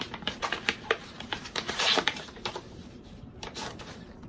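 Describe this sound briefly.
Paper rustling and crackling as a small paper envelope is handled and opened and a greeting card is slid out.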